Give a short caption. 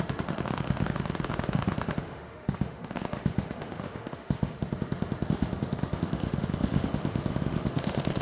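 Many machine guns firing full-auto at once along a firing line: a dense, overlapping stream of bursts with only a few brief lulls.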